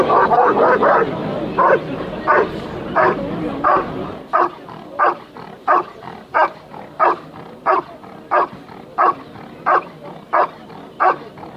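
German Shepherd dog barking at the hiding blind in an IGP bark-and-hold, the signal that it has found the hidden helper. A quick burst of about five barks comes near the start, then single barks at a steady pace, about three every two seconds.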